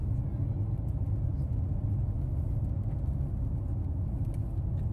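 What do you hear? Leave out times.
Car engine and road noise heard from inside the cabin, a steady low hum while driving a winding hill road.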